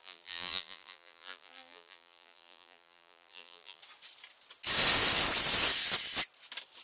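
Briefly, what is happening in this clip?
Handheld electric drill run in repeated bursts, drilling and screwing through pre-drilled holes to join the melamine chipboard panels of a cabinet box.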